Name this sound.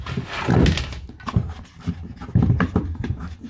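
cordless screwdriver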